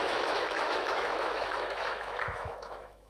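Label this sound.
audience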